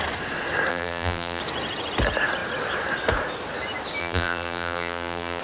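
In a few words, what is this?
horse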